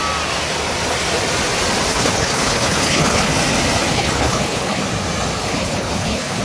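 Rushing floodwater with the heavy splashing of a Range Rover ploughing through a deep ford, pushing a bow wave. It makes a steady roar of water that swells slightly around the middle.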